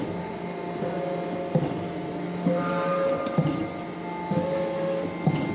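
SAVEMA SVM 53I thermal transfer printer running with its carton feeder and conveyor belt, cycling cartons through. A sharp clack comes about every two seconds, with softer clicks between, over a steady motor hum.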